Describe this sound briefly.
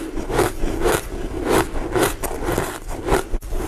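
Close-miked chewing of purple cake.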